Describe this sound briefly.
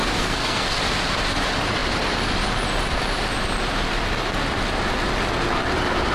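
Rain falling on a wet city street.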